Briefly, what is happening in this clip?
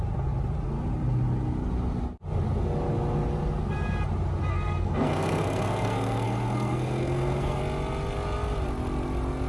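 Chevrolet Camaro SS's 6.2-litre V8 heard from inside the cabin. It runs steadily.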